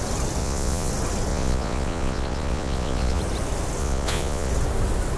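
Steady wash of surf breaking on the beach, with scattered faint high chirps and a single sharp click about four seconds in.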